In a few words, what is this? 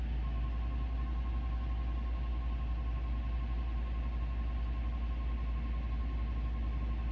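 diesel engine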